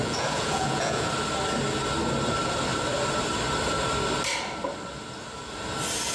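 Steady machinery noise in a nitrogen cylinder-filling station, with a few metallic clicks. The noise drops away about four and a half seconds in, and a high, even hiss of gas starts near the end.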